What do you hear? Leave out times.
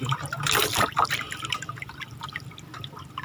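Sea water lapping and splashing against the hull of a small outrigger boat.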